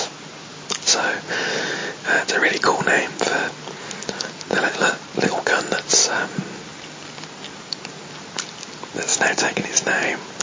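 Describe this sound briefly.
A man whispering in short breathy phrases with pauses between them.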